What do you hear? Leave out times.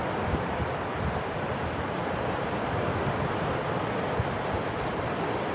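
Sea surf breaking and washing over rocks along a rocky shore: a steady rush of churning water that swells and eases.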